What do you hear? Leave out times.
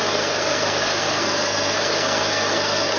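Film projector running steadily, its motor and intermittent film-advance mechanism giving a constant mechanical whirr and hum.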